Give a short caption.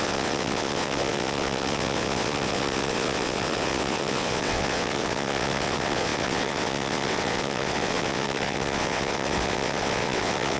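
Steady, unbroken rush of a mountain headwater stream, running high after heavy rain.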